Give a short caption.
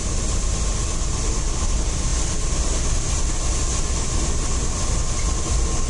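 Intercity sleeper/seater coach's diesel engine and tyres droning steadily, heard from inside the front cabin while the bus is under way, with a deep rumble and a faint steady whine through it.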